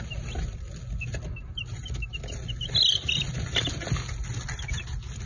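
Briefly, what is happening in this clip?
Brood of baby chicks peeping, a steady stream of short high chirps.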